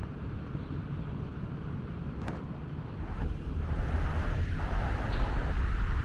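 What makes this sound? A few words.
road traffic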